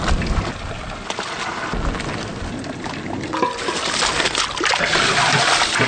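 Boiled instant noodles and their cooking water pouring and splashing from one large aluminium pot into another, a steady watery rush that grows louder toward the end, with a few light metal knocks of the pots.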